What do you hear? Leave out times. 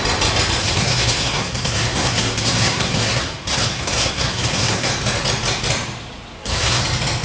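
Freshly built Ford Sierra engine with Bosch K-Jetronic fuel injection and a homemade guillotine throttle body, running on its first start.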